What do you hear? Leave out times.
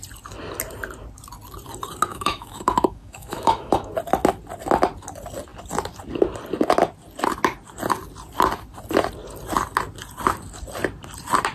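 Close-miked crunching and chewing of baked clay pot pieces.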